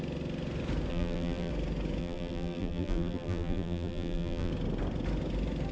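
An engine running steadily at an even pitch, like an idling motor.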